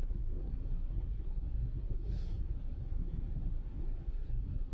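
Steady low rumble of a car moving slowly, heard from inside its cabin, with a brief hiss a little past two seconds in.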